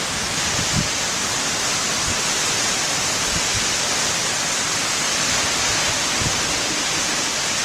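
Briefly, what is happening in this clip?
Heavy, wind-driven rain pouring down steadily in a storm.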